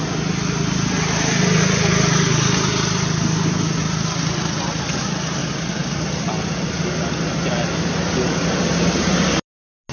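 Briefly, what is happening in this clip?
Outdoor background of people's voices and passing motor traffic.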